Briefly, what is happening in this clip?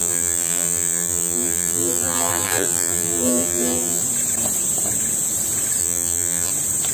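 Footsteps wading through shallow, weedy swamp water, sloshing and splashing at times.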